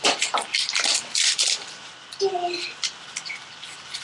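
Foil baseball card pack crinkling and rustling as it is torn open and the cards are pulled out, in several short bursts over the first couple of seconds. About halfway through comes one brief, high, squeak-like voice sound.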